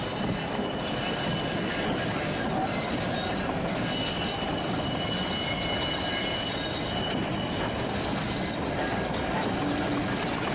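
BR Class 50 diesel locomotive 50035 'Ark Royal' running with its English Electric 16-cylinder engine working as it draws coaches slowly round a curve. Steady high-pitched wheel squeal from the curved track runs over the engine and wheel noise.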